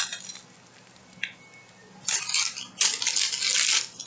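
A small zip-top plastic bag of clear rhinestone diamond-painting drills being handled: the plastic crinkles and the tiny stones clink inside it. There is a brief burst at the start, then a longer stretch from a little past two seconds on.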